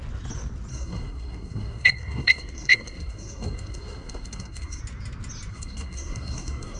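Three short, sharp beeps about half a second apart over a low, steady rumble.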